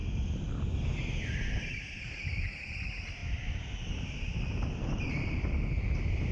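Electric go-kart motor whining at speed, its pitch dropping and climbing back twice as the kart slows and accelerates, over a steady low rumble.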